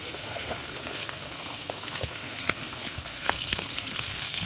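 Steady, even hiss of outdoor ambience in a rice field, with a few faint clicks.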